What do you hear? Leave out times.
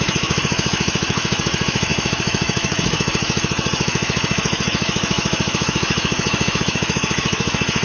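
Small single-cylinder engine of a single-wheel power weeder running steadily under load as its tines work the soil, a fast even chugging.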